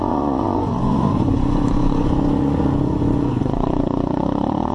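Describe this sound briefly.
Pit bike's single-cylinder four-stroke engine revving up and easing off again and again as it is ridden hard over a dirt track, heard close from on board, with occasional knocks from the bike over bumps.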